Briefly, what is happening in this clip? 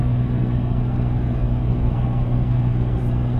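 Steady drone of a car cruising at freeway speed, heard from inside the cabin: engine and tyre noise with a strong low hum.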